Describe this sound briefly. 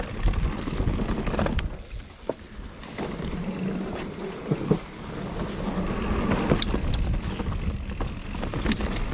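Mountain bike ridden over a rough dirt trail: a steady rumble of tyres and wind, with the bike rattling and knocking over bumps. The brakes squeal briefly and high-pitched several times.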